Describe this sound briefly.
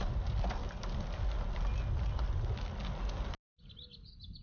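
Wind buffeting the microphone of a GoPro riding on a moving bicycle: a loud, steady low rumble with hiss.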